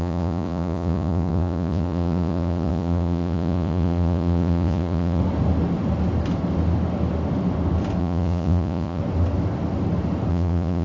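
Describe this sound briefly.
Steady low rumble of tyres and engine heard from inside a moving car's cabin.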